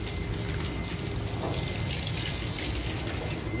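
Garden hose running, a steady stream of water pouring from its open end and splashing onto plants and soil.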